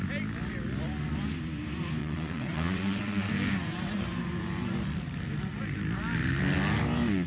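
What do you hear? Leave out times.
Motocross dirt bike engines revving up and down through the gears as the bikes ride past, the pitch rising and falling again and again.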